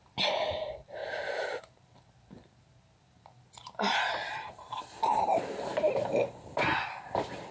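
A boy's breathy, wordless vocal noises: two quick blows of breath just after the start, then a longer run of breaths and grunts from about three and a half seconds in. They are his reaction to the extreme sourness of the candy in his mouth.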